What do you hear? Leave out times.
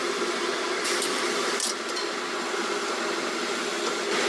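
Monoblock shrink-wrapping machine running with a steady mechanical hum.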